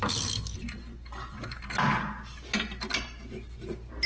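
Ratcheting wrench clicking and clinking on the upper mounting nut of a Toyota pickup's front shock absorber as the nut is worked loose, with a few separate sharp metallic clicks and knocks spread through it.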